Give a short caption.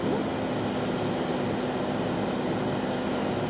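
Car engine idling with a steady hum and a few short revs.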